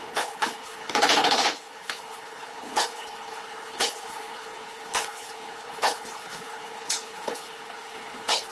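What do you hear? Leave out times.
Staple gun driving staples into a canvas on its stretcher bars.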